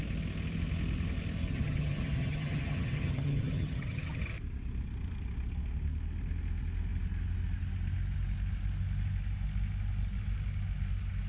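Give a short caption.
Small jeep's engine running steadily as it drives along a dirt track and pulls up.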